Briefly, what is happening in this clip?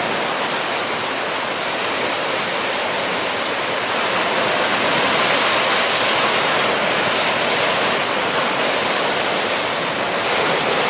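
Heavy ocean surf breaking and churning over rocks: a loud, continuous rush of foaming water that swells and eases, with a brief lull late on.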